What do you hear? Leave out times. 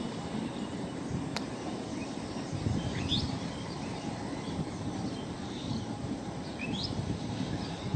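A few short, rising bird chirps over a faint low rumble from a distant passenger train.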